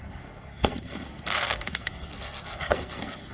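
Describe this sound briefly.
Fireworks going off.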